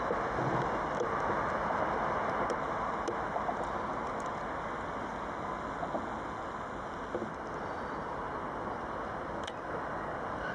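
Steady rail-yard background noise with a few sharp knocks standing out, the loudest about three and nine seconds in.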